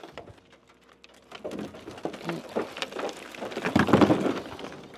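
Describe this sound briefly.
Broken rock and dirt being scraped and shoved by hand across a car's steel roof, with scattered knocks and clatters of falling chunks.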